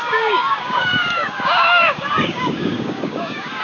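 Many overlapping voices shouting and calling out as the ball is run in a schoolboy rugby match, growing loudest just under two seconds in.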